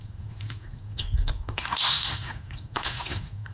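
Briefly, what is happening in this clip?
Slime being squished, pressed and folded by hand, putty slime worked into store-bought slime, giving sharp wet clicks and pops in clusters with pauses between.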